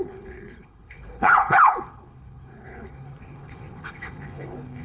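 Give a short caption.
Small dogs barking while play-fighting.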